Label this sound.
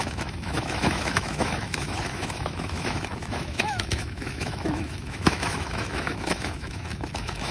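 bird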